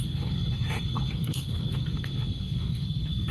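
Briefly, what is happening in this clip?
Scattered small crisp clicks and crackles of crackers being broken by hand and a fork working on a paper plate.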